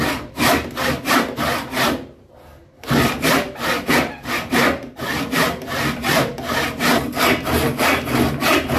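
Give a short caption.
Handsaw cutting through wood with quick, even back-and-forth rasping strokes, stopping briefly a few times before sawing on.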